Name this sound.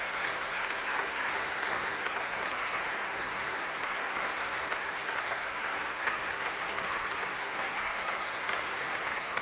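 audience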